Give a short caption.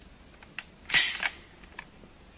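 Die-cast metal toy cars handled on a wooden table: sharp clicks and knocks as they are picked up and set down.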